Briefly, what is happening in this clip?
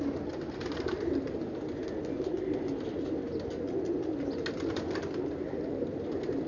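A large flock of domestic pigeons cooing together in a dense, steady chorus.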